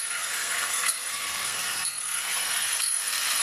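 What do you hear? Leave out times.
Marx clockwork toy train: a few faint clicks while the locomotive is in hand.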